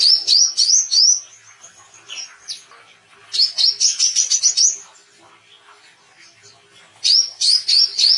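Male brown-throated sunbird singing: three bursts of high, rapidly repeated chirping notes, each burst a second or so long, a couple of seconds apart, with a few faint single notes between them.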